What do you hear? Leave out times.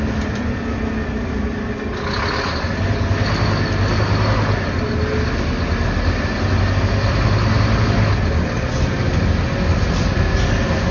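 Scania K230UB bus heard from on board, its diesel engine running under way over road and tyre noise, the engine note rising and falling as the ZF gearbox changes gear.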